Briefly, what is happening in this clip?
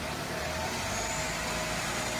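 Fire truck's engine running with a steady low rumble as the truck maneuvers.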